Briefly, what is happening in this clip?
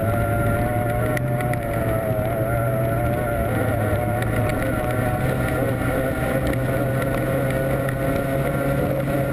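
Formula 1 powerboat's racing outboard engine running at a steady pitch, heard from on board.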